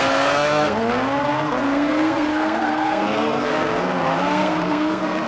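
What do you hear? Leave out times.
Several drift cars sliding in tandem, their engines revving up and down on and off the throttle over tyre squeal.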